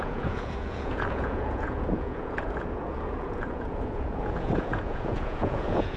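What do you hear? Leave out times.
Street ambience heard from a moving electric scooter: a steady low rumble with wind on the microphone and city traffic.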